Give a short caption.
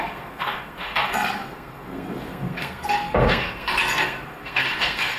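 Knocks and thuds from a new laminated-plywood wardrobe being handled as its drawers are slid shut.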